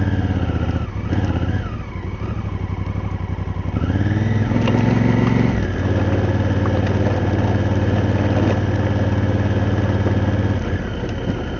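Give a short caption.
Honda Africa Twin's parallel-twin engine running under way.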